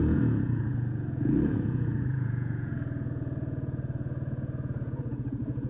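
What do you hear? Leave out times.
125cc motorcycle engine running steadily at low revs while being ridden.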